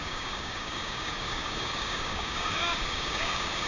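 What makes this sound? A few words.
river water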